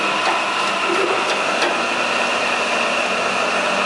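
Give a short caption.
ZSF30 concrete reclaimer plant machinery running: electric motors and drives giving a steady hum with a high whine on top, broken by a few faint clicks.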